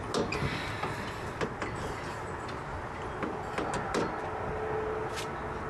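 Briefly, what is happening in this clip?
Scattered clicks and light knocks of a hand tool against the screws and metal of a circuit-breaker panel, over steady background noise.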